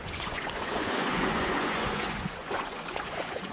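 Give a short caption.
Small waves washing in and out over a shallow sand and pebble shore, a steady rushing, fizzing wash of water.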